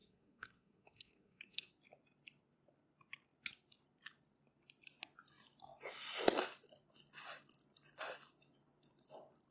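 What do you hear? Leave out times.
Close-up eating sounds: a person chewing mouthfuls of steamed rice and grilled stingray.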